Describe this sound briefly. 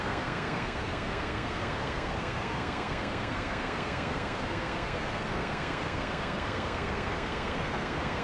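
Waterfall: a steady rush of falling water, an even hiss that does not let up.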